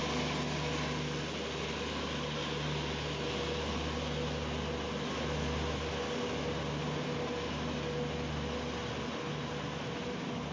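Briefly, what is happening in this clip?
An electric-hauled Rajdhani Express's LHB coaches roll past along the platform.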